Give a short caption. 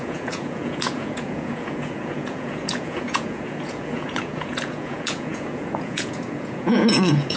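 Someone eating from a plate: a fork clicking and scraping on the plate, with chewing and small mouth sounds.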